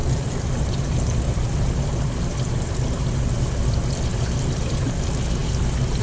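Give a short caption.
Floured shrimp frying in hot oil in an electric deep fryer set to 335°F: a steady sizzle and bubbling, with a low hum underneath.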